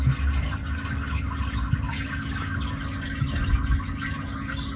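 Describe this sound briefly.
Water trickling and splashing steadily into a turtle tank from the filter outflow, over a low steady hum.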